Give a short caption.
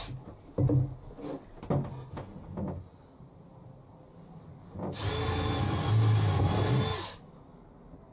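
Cordless drill-driver running in short spurts, driving screws through a timber rail into a wooden leg.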